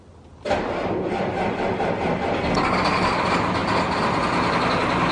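A large farm machine's engine catches with a sudden rise about half a second in, then runs steadily, picking up slightly about two and a half seconds in.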